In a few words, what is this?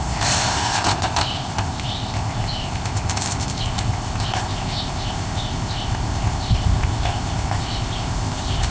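outdoor ambience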